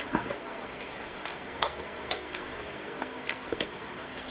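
A metal spoon and fork clicking and scraping lightly against a ceramic plate while fish is picked apart: a dozen or so small, irregular clicks.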